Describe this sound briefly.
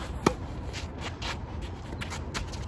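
Tennis rally.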